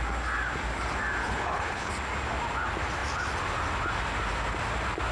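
Crows cawing, a run of short caws repeating every half second or so, weaker in the second half, with a few faint ticks.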